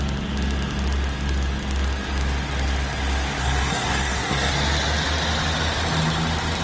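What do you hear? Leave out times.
Diesel train engine running with a low, steady throb as a ScotRail diesel multiple unit moves past.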